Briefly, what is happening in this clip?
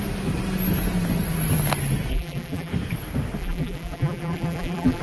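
Rumble of a car and gusty storm wind heard from inside the cabin.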